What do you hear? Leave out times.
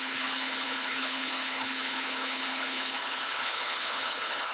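Metal lathe running steadily, its motor and gearing giving a constant whine and hum while a cutting tool turns down a brass workpiece.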